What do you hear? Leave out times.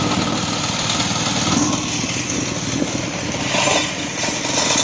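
Small petrol-engine vibratory plate compactor running steadily as it is worked across loose sand and soil, compacting the ground.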